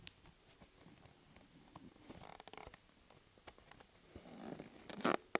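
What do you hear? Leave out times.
Tapping on objects: irregular taps and clicks mixed with scratchy rustling.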